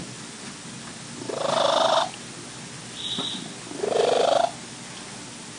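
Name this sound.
cat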